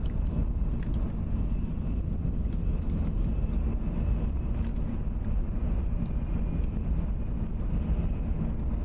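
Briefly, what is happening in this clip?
Shinkansen bullet train running, a steady, unbroken low rumble with a faint high whine above it.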